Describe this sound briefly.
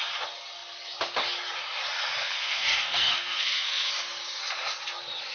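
Shop vac running with a steady whine, its hose nozzle sucking and scraping over the dryer's plastic housing. The hiss swells and fades as the nozzle moves, with a couple of sharp knocks of the nozzle against the plastic.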